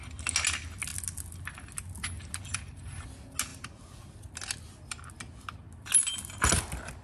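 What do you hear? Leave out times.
Irregular metallic clicks and clinks of hand tools and brake caliper hardware being handled.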